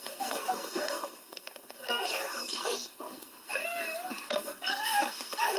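High-pitched calls rising and falling in pitch, heard several times, with a few sharp taps between them, the loudest right at the start.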